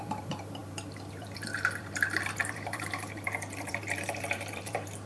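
Spirit poured from a glass bottle into a small crystal shot glass: a thin trickle for about three and a half seconds, its pitch creeping up as the glass fills, then it stops. A few light glass clicks come just before the pour.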